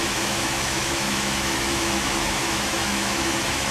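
Steady room tone: an even hiss with a faint, constant low hum underneath.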